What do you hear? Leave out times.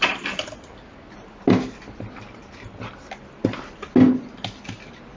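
Knocks and clicks of tools handled on a wooden workbench as a multimeter and its test leads are picked up and set down beside an opened laptop. The knocks are scattered.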